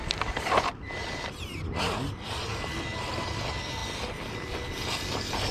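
Traxxas TRX-4M RC rock crawler working over rock: its small electric motor and geared drivetrain whirring with a thin steady whine, tires scrabbling and grinding on the stone, and a few sharp clicks in the first second.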